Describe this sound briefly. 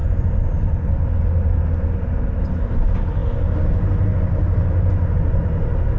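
Semi-truck heard from inside its cab while driving: a steady low engine and road drone.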